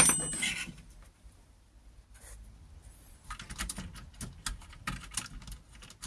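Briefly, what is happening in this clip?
Hand handling noises on a homemade saw table with a cordless jigsaw mounted beneath it: scattered clicks, knocks and rubbing as the hand works over the sawdust-covered tabletop, with the saw not running.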